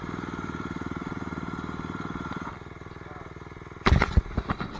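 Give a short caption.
Dirt bike engine idling with a steady, even beat.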